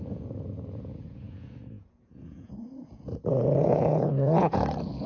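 Dog growling while guarding her chew bone from a reaching hand: a low steady growl, a short break about one and a half seconds in, then a louder, higher snarl from about three seconds in that stops shortly before the end.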